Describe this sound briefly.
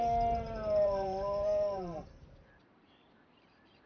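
Red deer stag roaring.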